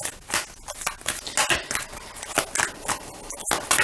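A deck of tarot cards being shuffled by hand, the cards rustling and clicking against each other in irregular quick bursts, with a few sharper slaps.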